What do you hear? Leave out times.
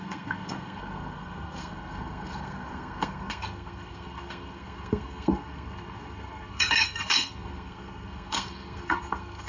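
A silicone spatula scraping and smoothing batter in a metal springform pan.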